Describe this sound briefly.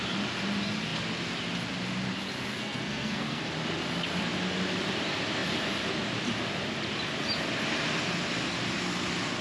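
Steady traffic noise from a nearby road, with a low engine hum running underneath.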